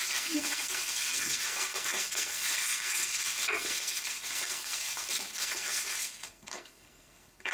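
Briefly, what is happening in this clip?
Gasoline pouring from a plastic jerrycan through a funnel into a small generator's fuel tank.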